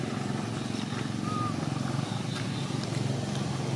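Steady low engine drone of a motor vehicle running nearby, with a brief faint high chirp about one and a half seconds in.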